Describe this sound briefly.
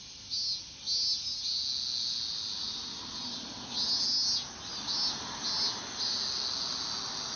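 Cicadas calling.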